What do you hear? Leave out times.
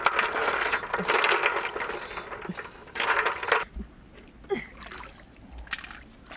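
Water sloshing and splashing as hands scrub duck eggs and snails in a shallow basin, with the shells clicking against one another.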